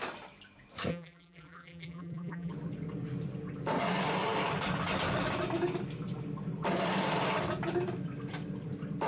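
Allfa CG 9.9 hp outboard motor being started on its electric starter. From about four seconds in it cranks and runs in loud spells of two to three seconds, broken twice by short drops. A single click comes about a second in.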